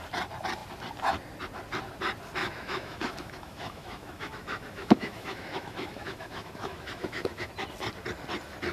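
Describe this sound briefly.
Two large dogs panting while they play-wrestle, a quick run of breaths with scattered small clicks.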